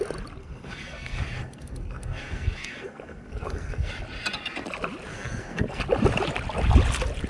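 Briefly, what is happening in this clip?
Water sloshing and splashing around a wading angler and landing net as a hooked sea bass is played close in.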